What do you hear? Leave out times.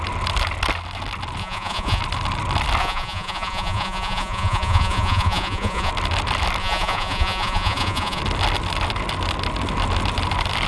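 Cross bike being ridden along a road: tyre rolling noise with a steady hum, and wind rumbling on the microphone.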